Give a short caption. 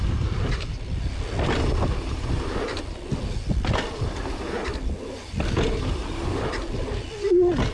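Mountain bike riding down a dirt trail, heard from a camera on the rider: wind rumbling on the microphone, tyres running over dirt, and knocks and rattles of the bike over bumps.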